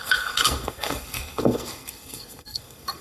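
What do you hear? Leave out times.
Metal burner fittings being handled and screwed together: scattered clicks, clinks and scraping as a black steel pipe is turned into a steel coupler.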